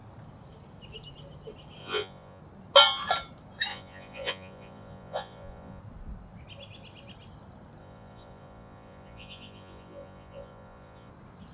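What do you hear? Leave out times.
Birds singing outdoors in short trilled phrases, over a faint steady background.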